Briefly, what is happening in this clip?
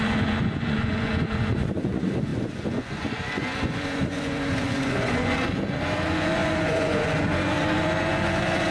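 Tractor engine under load driving a Rolmex KR520 reach mower's hydraulic flail head through grass: a loud, dense running noise with engine tones that shift in pitch. The sound changes abruptly a few times.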